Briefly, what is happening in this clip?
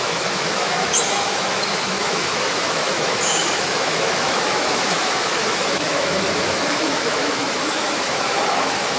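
Steady hiss over faint murmuring voices, with a few light sharp clicks of a table tennis ball being hit.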